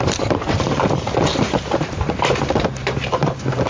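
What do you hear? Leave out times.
Footsteps on a gravel and paved garden path, an irregular run of crunches, clicks and knocks.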